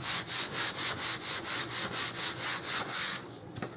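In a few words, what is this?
paper rubbing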